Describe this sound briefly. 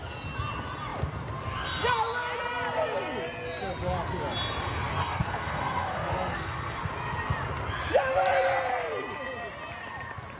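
Indoor volleyball play: the ball being struck in a rally.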